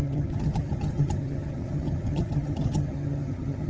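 Light, irregular clicks of typing on a keyboard during an online search, over a steady low hum.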